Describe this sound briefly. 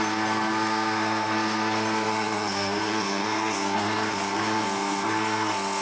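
Automatic key-cutting machine running, its cutter spindles giving a steady hum with several held tones.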